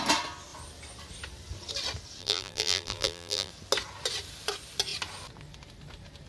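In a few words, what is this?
frying food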